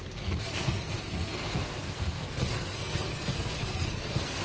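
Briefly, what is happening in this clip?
Heavy rain beating on a car's windshield and body, heard from inside the moving car over the steady low rumble of the car on the wet road.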